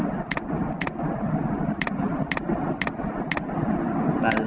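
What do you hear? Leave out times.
Computer mouse button clicking.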